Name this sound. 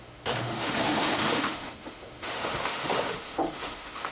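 sewing machine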